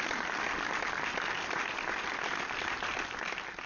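Crowd applauding, dense fast clapping that fades out near the end.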